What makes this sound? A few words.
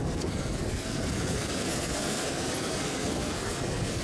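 ocean waves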